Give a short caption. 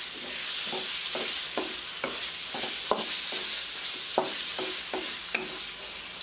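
Pork, onion, garlic and bell pepper sizzling in hot oil in a wok while being stir-fried with a wooden spatula. Steady sizzle throughout, with the spatula scraping and tapping against the pan.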